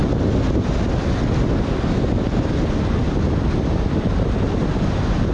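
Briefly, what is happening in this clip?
Steady low wind and road noise from a car driving on a wet road in heavy rain, with wind buffeting the microphone.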